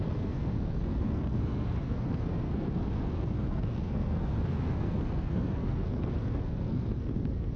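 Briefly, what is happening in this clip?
Wind rushing hard over the microphone on the deck of a bass boat running across the lake at speed, with the boat's running noise underneath. The noise is loud and steady, with no let-up.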